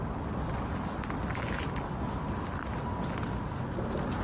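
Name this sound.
ambient noise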